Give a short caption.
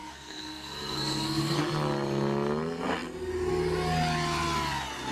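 Align T-Rex 600E electric RC helicopter flying aerobatics: its motor whine and rotor blade chop keep rising and falling in pitch as it swoops, flips and passes by.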